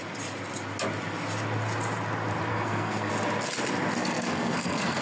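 A cucumber stem being cut off the vine: a sharp snip about a second in and a longer crunching cut near four seconds in. A faint steady low hum sits underneath.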